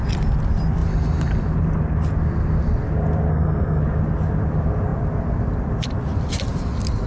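Wind rumbling on the microphone, with a faint steady hum for a few seconds and a handful of sharp clicks from a spinning reel being handled while the lure sinks.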